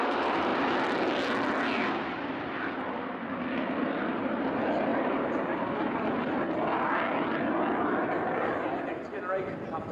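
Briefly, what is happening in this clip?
Saab JAS 39C Gripen's single Volvo RM12 turbofan at high power through display manoeuvres: loud, continuous jet noise with a sweeping, phasing quality as the jet's distance changes.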